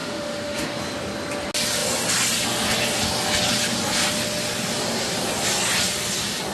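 Vacuum cleaner running as its floor nozzle is pushed over a bare concrete subfloor, clearing dust before new wood flooring is glued down. The steady hiss turns louder and brighter about one and a half seconds in.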